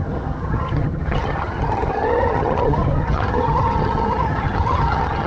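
Rawrr Mantis X electric dirt bike's motor whining under throttle while riding over grass, its pitch drifting up and down a little, over a steady low rumble.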